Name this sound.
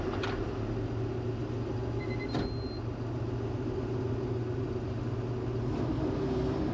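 excavator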